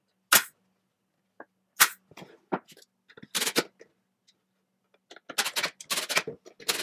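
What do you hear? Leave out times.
Cordless driver sinking screws into pine boards in short bursts: a few single sharp bursts.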